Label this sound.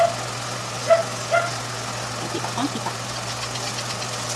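dog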